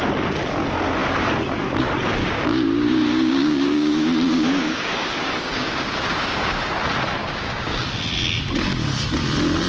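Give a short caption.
Honda CRF450R motocross bike's single-cylinder four-stroke engine revving hard and dropping back again and again as the throttle is opened and closed, under heavy wind rush over the camera.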